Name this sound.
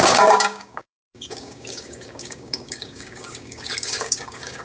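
pouring liquid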